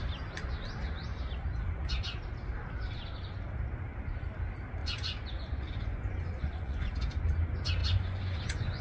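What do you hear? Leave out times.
Cat crunching dry kibble.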